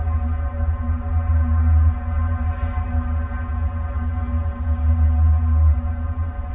small omnis placed inside the supporting pipe of metallic fence
Lithuania, 4 March 2016, 13:55